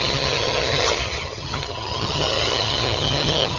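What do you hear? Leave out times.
Traxxas TRX-4 Defender RC crawler's electric motor and gearbox whining as it drives over beach sand, the pitch rising and falling with the throttle. Wind buffets the microphone in low rumbles.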